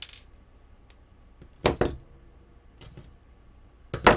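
Needle-nose pliers clinking against the metal tube of a disposable e-cigarette while its tip is pried off. A few sharp metallic clicks, with loud double clicks about two seconds in and again near the end.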